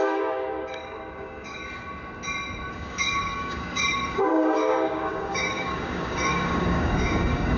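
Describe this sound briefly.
Passenger train horn sounding a series of blasts as the Amtrak California train approaches.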